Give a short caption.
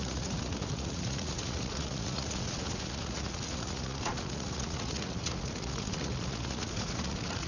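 A car burning.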